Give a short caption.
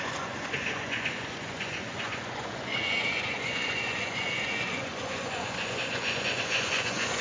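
Bigjigs Mallard battery-operated toy engine running on plastic track.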